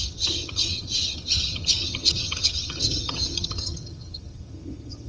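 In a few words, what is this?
fishing reel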